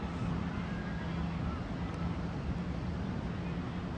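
Steady outdoor rumble of wind on the microphone, with faint distant voices.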